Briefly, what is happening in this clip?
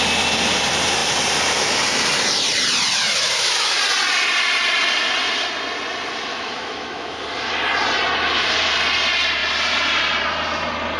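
A radio-controlled Shok Jet model jet's engine running hard as the model rolls down the runway and climbs away, a steady rushing whine.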